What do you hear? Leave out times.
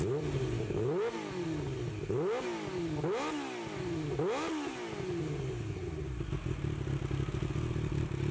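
Kawasaki H2's supercharged inline-four running through a RaceFit carbon and titanium slip-on exhaust on the stationary bike. It idles evenly.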